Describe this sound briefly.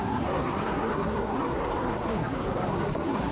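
Wind buffeting the microphone on a moving two-wheeler, over its running engine and the tyres swishing through floodwater covering the road. The noise is steady.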